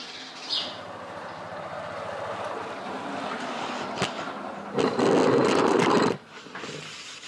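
A couple of short, faint sparrow chirps near the start, over a low background hum. About four and a half seconds in comes a loud burst of rushing noise lasting about a second and a half, the loudest sound here, which cuts off sharply.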